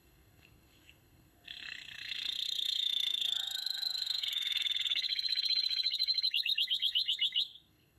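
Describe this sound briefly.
Domestic canary singing.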